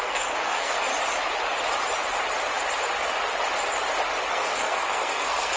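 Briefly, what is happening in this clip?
Outdoor ambience.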